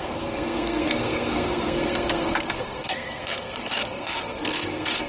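Socket ratchet clicking as it loosens the small bolt that holds the automatic choke on a Briggs & Stratton carburetor. The clicks start about halfway in and come in short, sharp runs about three times a second.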